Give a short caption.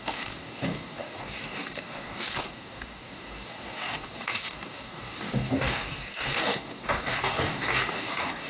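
Stiff paper postcards being handled: scattered light taps, flicks and rustles as cards are lifted and leafed through.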